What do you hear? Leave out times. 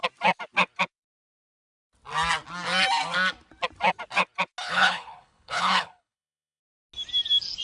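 A flock of domestic geese honking in two runs of quick, repeated honks with a short silence between them.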